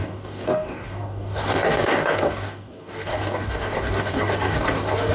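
Aluminium tube cake pan full of batter knocked and jiggled on a wooden tabletop to settle the batter. A couple of single knocks, a quick flurry of knocks about one and a half seconds in, then a steady scraping rattle as the pan is shaken against the table.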